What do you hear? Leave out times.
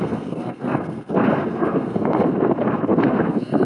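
Strong prairie wind buffeting the microphone.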